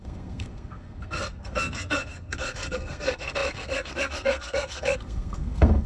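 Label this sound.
metal file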